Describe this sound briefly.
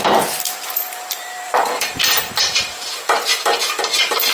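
Irregular metallic clicks and clinks of steel bolts and washers being fitted through the top edge of a car's steel front mudguard and its mounting bracket.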